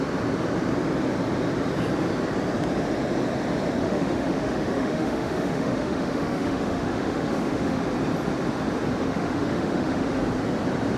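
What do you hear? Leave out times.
Amtrak California Zephyr passenger car rolling along the track, heard from inside: a steady rumble of wheels on rail.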